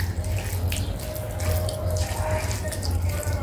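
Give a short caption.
Fingers mixing dal into boiled basmati rice on a metal plate, soft wet squelching with small irregular clicks and ticks. A steady low hum runs underneath.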